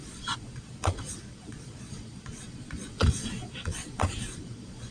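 Computer mouse clicking in an otherwise quiet room: five sharp clicks spaced about a second apart, with fainter ticks between them.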